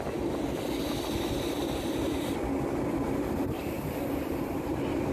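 Steady low drone of a cruise ship under way, with wind rumbling on the phone's microphone; a brief higher hiss rides over it about half a second in.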